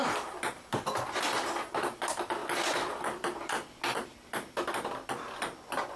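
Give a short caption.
Table tennis rally.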